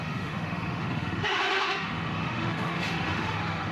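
Auto-rickshaw engine running steadily while driving. A vehicle horn toots once, for about half a second, about one and a half seconds in.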